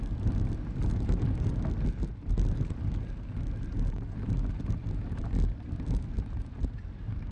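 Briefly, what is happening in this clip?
Wind buffeting the microphone of a camera carried on a moving mountain bike: a loud, low, uneven rumble that swells and dips.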